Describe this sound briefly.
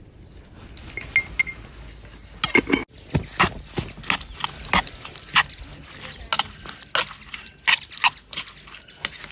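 Metal spoon stirring a wet yogurt mixture in a wooden bowl: irregular clicks and knocks of the spoon against the bowl, with wet squelching.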